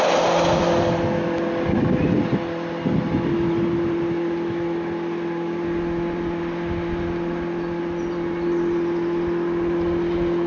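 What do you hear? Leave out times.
Loaded Tara Mines freight wagons rolling past on the rails.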